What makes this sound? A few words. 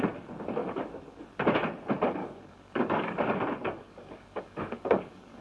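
fistfight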